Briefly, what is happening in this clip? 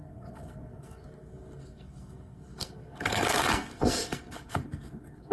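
Tarot cards being shuffled by hand.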